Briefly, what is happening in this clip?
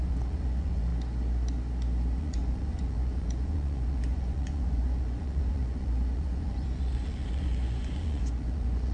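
Steady low hum of background machine or electrical noise, with a few faint scattered clicks and two brief soft hisses.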